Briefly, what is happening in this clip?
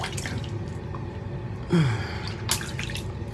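Wet shaving with an adjustable double-edge safety razor: a handful of short, irregular scrapes and water drips.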